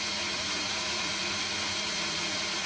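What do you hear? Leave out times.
Citizen K12E VIIP Swiss-type CNC lathe running a machining cycle: a steady hum under a loud hiss with high whining tones that falls away and comes back as the operations change.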